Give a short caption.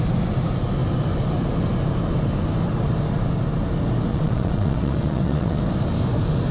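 Hot air balloon propane burner firing, a steady rushing noise that holds at one level without a break.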